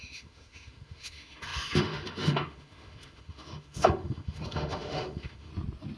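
Split firewood logs being pushed into the firebox of a small wood-burning tent stove: wood scraping against wood and the stove, with a few knocks, the sharpest about four seconds in.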